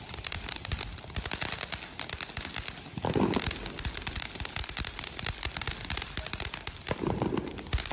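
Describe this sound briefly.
Black Cat Blue Lagoon fountain firework spraying sparks with a steady hiss.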